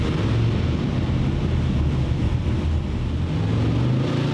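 Eight-cylinder engine running loud and steady on an engine dyno, with a low, rough firing note under a broad rushing noise.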